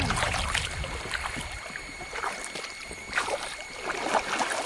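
Kayak paddle strokes splashing and dripping in swirling fast water, as scattered irregular splashes. A low rumble fades out about two seconds in.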